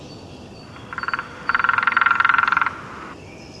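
An animal's rapid pulsed trilling call, a short burst about a second in and a longer one right after it.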